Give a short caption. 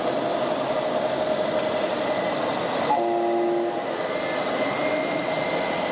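Radio-controlled model trucks and construction machines running with a steady mechanical hum.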